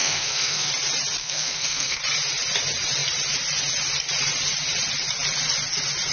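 Chopped onion and freshly added tomato purée sizzling in olive oil in a frying pan: a steady hiss, with a few faint clicks.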